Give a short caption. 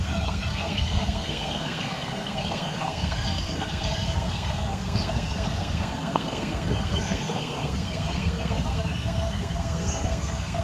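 Outdoor ambience: a continuous chatter of many small birds chirping, over a steady low rumble.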